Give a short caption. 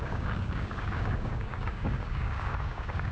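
Mountain bike clattering and rattling over a rough, rocky dirt singletrack on a fast descent, with heavy wind buffeting the camera microphone as a steady low rumble.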